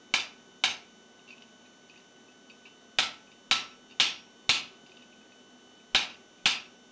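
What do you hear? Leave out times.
Hand hammer striking the top die of a guillotine tool on the anvil, driving a butcher die into a hot steel bar to set a shoulder.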